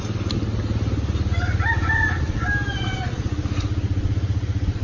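A rooster crowing once, about one and a half seconds in, over a steady low rumble.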